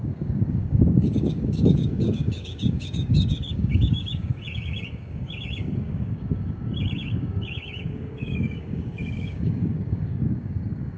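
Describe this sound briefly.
Small birds chirping over a constant low rumble.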